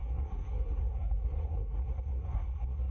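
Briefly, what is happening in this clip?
Wind buffeting the microphone of a handlebar-mounted action camera on a road bike at speed, a steady heavy rumble, with tyre noise on asphalt underneath.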